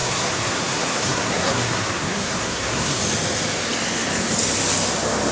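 High-pressure water jet from a hose spraying against a vehicle's metal body and underside: a steady hiss of spray, with a low hum coming up near the end.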